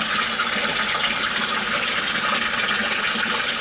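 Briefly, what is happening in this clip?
Steady rush of water running and splashing in a goldfish pond.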